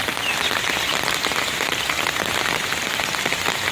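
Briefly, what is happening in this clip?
Steady rain falling on floodwater and plants.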